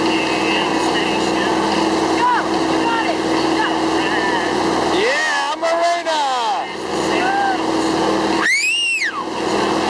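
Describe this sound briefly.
A towboat's engine running steadily under way, with the rush of water from its wake.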